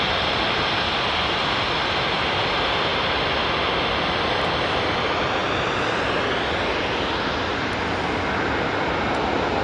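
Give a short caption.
Embraer 195's twin turbofan engines at take-off thrust.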